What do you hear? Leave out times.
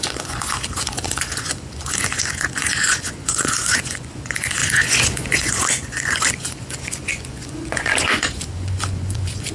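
Glossy glitter slime squeezed, stretched and pulled out of plastic moulds by hand: sticky squishing and crackling in bursts, with a few sharp single pops.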